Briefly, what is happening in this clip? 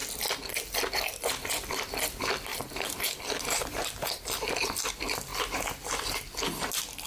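Close-miked chewing of chewy jokbal (braised pig's trotter), with rapid wet, sticky mouth clicks and smacks.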